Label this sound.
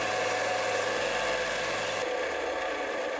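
belt sander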